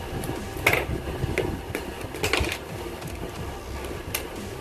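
Plastic model-kit nippers snipping parts off a plastic runner and trimming them: several sharp snips and clicks, the loudest about a second in and midway.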